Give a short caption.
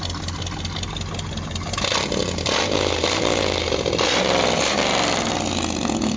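Ford 302 small-block V8 in a 1972 F100 pickup, running steadily.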